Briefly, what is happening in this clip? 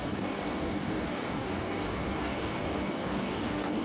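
Steady mechanical running noise of an automatic coil packing line, with a low hum underneath.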